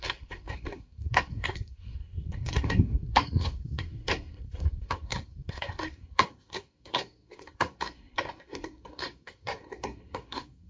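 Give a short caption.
Irregular metal clicks and scrapes from a chainsaw combination wrench being fitted and turned on the spark plug of a Husqvarna Rancher 460 chainsaw, loosening it, mixed with the rattle of the plastic air-filter cover being handled.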